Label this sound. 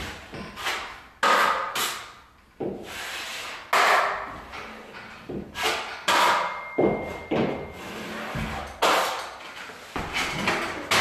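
stepladder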